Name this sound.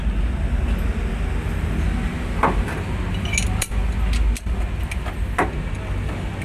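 socket wrench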